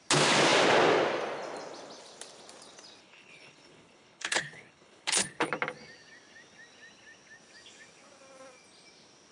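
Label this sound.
rifle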